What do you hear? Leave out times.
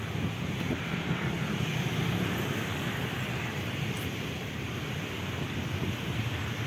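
Steady rumble of road traffic, rising and falling slightly as vehicles pass.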